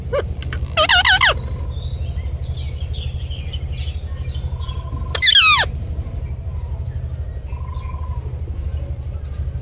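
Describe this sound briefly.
Indian ringneck parakeets calling.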